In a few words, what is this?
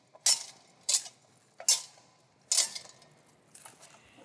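censer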